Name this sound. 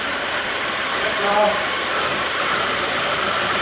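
car engine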